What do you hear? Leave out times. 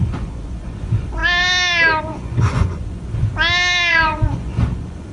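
A cat meowing.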